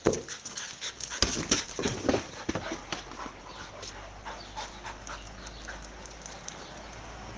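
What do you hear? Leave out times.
Kelpie dogs panting, broken by scattered sharp thuds and scuffs.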